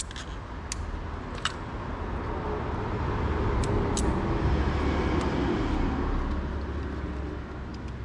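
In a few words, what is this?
car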